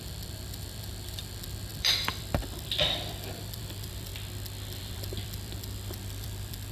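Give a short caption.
Metal serving spoon clinking and scraping against a frying pan and a ceramic bowl as stir-fried noodles are spooned out: a dozen or so sharp, irregular clinks and taps with quiet gaps between them.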